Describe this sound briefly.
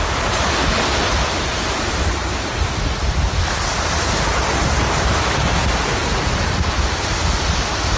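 Sea surf.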